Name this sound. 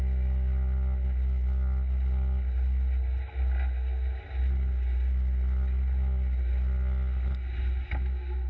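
skid steer engine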